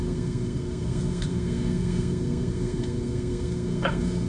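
Steady low electrical hum with a single short click about four seconds in, as the scanner's touchscreen is tapped to change menus.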